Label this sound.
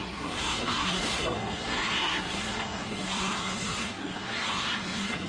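steam locomotive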